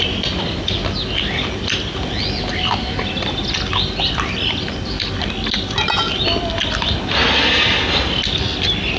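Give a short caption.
Close-up eating sounds of rice and fried fish eaten by hand: wet mouth clicks, chewing and small crunches.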